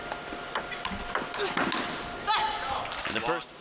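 Table tennis rally: the ball clicks sharply off bats and table about three times a second, with one louder hit near the two-second mark. Then a voice gives a short shout about two and a half seconds in and another brief cry near the end.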